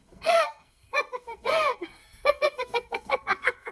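People laughing: two drawn-out squeals of laughter, then a quick run of giggling.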